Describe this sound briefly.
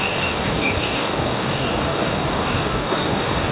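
Outdoor ambience: a steady hiss of background noise with small birds making many short, high chirping calls throughout.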